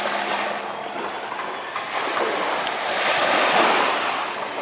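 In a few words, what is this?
waves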